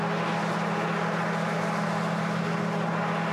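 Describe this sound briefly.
Steady, unchanging multirotor camera drone propeller hum, with two close pitches held throughout.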